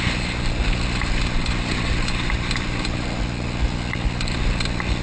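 Mountain bike descending a dirt singletrack, heard from a camera on the rider: a steady, uneven low rumble of tyres, frame and wind on the microphone, with a few sharp ticks from the bike rattling over the ground.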